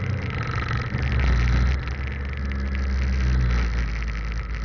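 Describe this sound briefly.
Motorcycle engine running while riding.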